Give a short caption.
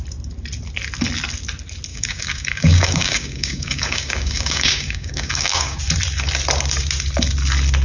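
Hands squeezing, tearing and crumbling soaked, mushy Palmolive bar soap in a tub of soapy water.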